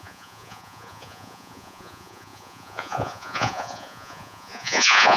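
Pages of a large picture book being handled and turned: quiet at first, faint rustling about three seconds in, then a loud paper swish near the end.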